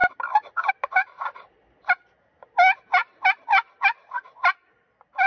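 Homemade maple wooden pot call played with a wooden striker, imitating turkey yelps. It gives runs of short yelping notes at about four a second, with brief pauses between the runs.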